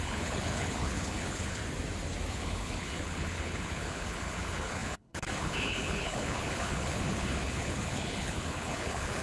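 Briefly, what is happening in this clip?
Steady rushing noise of rain and vehicles driving through floodwater on a waterlogged road, broken by three brief silent gaps where the footage cuts.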